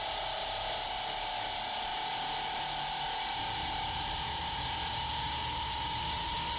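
Air ratchet running without a break as it works a harmonic balancer puller off the crankshaft of an LS1 V8: a steady whine over a hiss, rising slowly in pitch, with a low rattle joining about three and a half seconds in.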